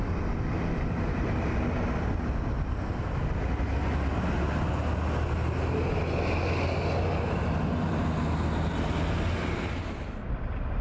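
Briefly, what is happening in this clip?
Heavy diesel trucks and cars passing on a highway: a low engine drone and tyre noise that swell and ease as each vehicle goes by.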